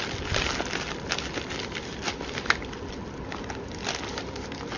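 Thin clear plastic packaging crinkling and rustling as it is handled and pulled open, with many short sharp crackles.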